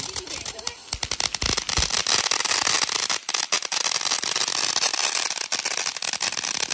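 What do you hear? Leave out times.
A lit crackling firework burning.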